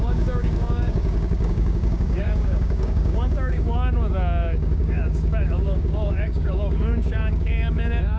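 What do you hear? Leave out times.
Harley-Davidson CVO Road Glide's 131-cubic-inch V-twin running steadily at idle just after being started, with voices talking over it.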